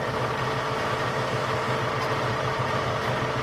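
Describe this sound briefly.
A vehicle engine idling steadily with a constant hum.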